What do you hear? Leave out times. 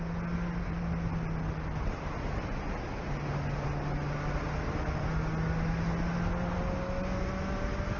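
Onboard a Spec Racer Ford Gen3 at racing speed on a wet track: a heavy rushing of wind and water spray over the car's Ford 1.6-litre four-cylinder engine.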